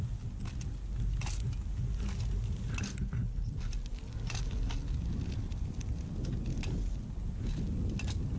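Off-road inline skates with large air-filled wheels rolling on an asphalt path: a steady low rumble, with irregular sharp clicks and light metallic rattles about once a second.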